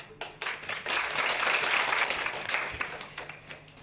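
Audience applause: a few scattered claps start it, it swells into full applause about a second in, then thins out near the end.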